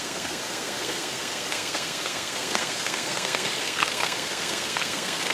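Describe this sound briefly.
Steady rustling hiss of the woodland background.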